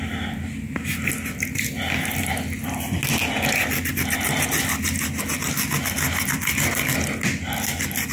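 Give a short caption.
A knife cutting a large blue catfish's fillet away from the rib cage in quick short strokes: a soft, rapid, irregular scraping of blade on flesh and rib bones.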